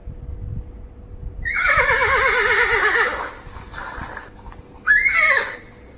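Horse whinnying. A long quavering neigh falls in pitch about two seconds in, a shorter falling neigh follows about five seconds in, and a brief call comes near the end.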